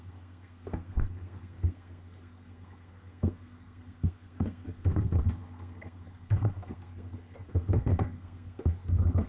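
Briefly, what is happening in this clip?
Computer keyboard keys being typed in irregular bursts, each keystroke a sharp click with a dull low thud, over a steady low electrical hum.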